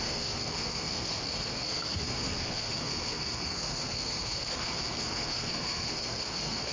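A chorus of insects in a summer meadow: a steady, unbroken high-pitched buzz.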